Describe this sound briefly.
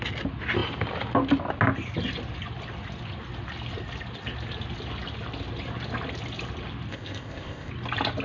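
A knife cutting through a spiny lobster's tail shell on a cutting board, a series of sharp cracks and knocks, mixed with water splashing in a sink.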